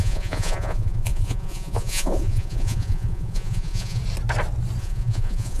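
Paper and stencils being handled and set in place on a work surface: scattered light rustles and small taps over a steady low hum.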